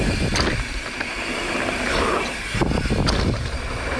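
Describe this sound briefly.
Wind buffeting a GoPro microphone while mountain biking down a dirt jump trail, with the bike's tyres rolling on dirt: a loud, deep rush of noise that dips briefly several times.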